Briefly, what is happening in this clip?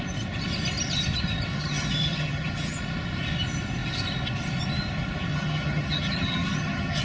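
Steady low rumble of an Aberdeen and Rockfish Railroad diesel locomotive approaching from a distance, with small birds chirping throughout.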